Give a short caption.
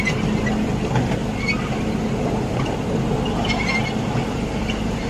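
Miniature park railway train running along its narrow-gauge track with a steady low hum and wheel noise.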